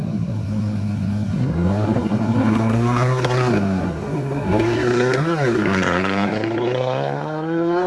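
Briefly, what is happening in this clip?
Rally car engine idling steadily at the stage start line.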